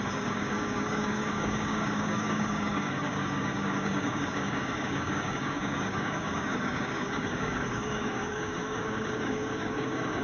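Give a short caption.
Self-serve milkshake blending machine running, its spindle motor making a loud, steady hum inside the closed chamber while it blends a shake in the cup. The pitch of the hum steps up and down several times as the blend goes on.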